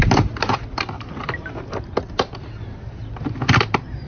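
A socket ratchet clicking in short back-and-forth strokes as 10 mm bolts are loosened: a run of sharp, irregularly spaced clicks, bunched a few to the second near the start and again near the end.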